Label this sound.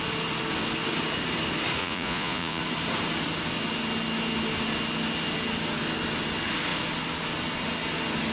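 injection moulding machine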